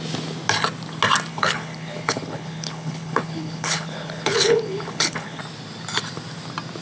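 Eating crispy pork cracklings with chilli paste: irregular crisp crunches of chewing mixed with sharp clicks of a spoon and fork against a bowl, over a steady low hum.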